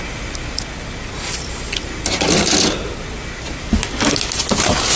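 Handling noise from a plastic model kit: small clicks and rustles as the plastic parts tree and packaging are moved, with a louder rustle a little over halfway through and a quick run of clicks and crinkles near the end.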